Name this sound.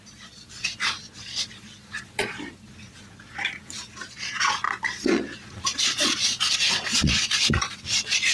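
cloth rubbing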